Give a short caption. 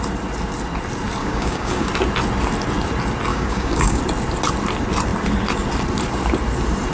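Biting and chewing a soft, Baby Yoda-shaped character jelly, with irregular wet mouth clicks and small crunches.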